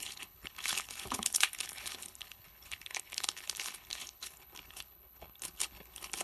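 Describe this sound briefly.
Hands squeezing and kneading a sticky homemade slime packed with cut plastic straw pieces and plastic beads, giving irregular crackly, sticky squishes.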